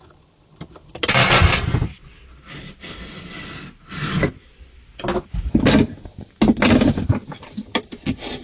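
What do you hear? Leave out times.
Hardwood block being handled on a wooden workbench: irregular bursts of wood scraping and rubbing on wood.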